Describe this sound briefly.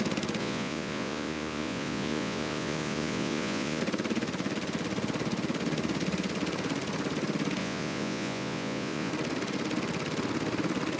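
UH-60 Black Hawk helicopters running on the ground with rotors turning: the steady, loud noise of the twin turboshaft engines and the rotor blades beating the air.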